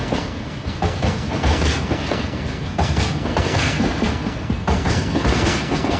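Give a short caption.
Freight train wagons rolling past over rail joints: a fast, continuous clickety-clack of wheels striking the joints.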